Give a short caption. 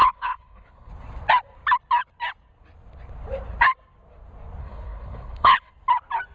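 Border Terrier barking over and over in short, sharp barks that come in quick runs of two to four, with brief gaps between the runs.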